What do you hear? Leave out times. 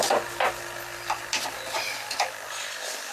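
Wooden legs and slats of a folding pallet-wood beach chair clacking and knocking against each other as the chair is folded flat by hand.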